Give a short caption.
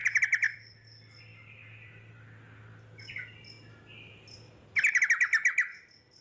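Yellow-vented bulbul (trucuk) calling.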